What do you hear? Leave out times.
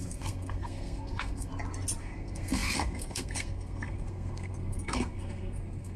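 Stainless-steel mixer-grinder jar knocking and scraping against a steel bowl as thick ground urad dal batter is scooped out of it by hand, with bangles clinking. Scattered sharp clinks.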